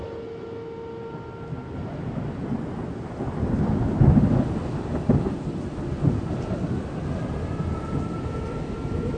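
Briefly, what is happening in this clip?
A held droning tone with overtones comes and goes, sliding up a little each time it starts.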